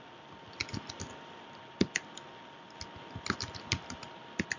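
Typing on a computer keyboard: short, irregular runs of quiet keystroke clicks, starting about a second in.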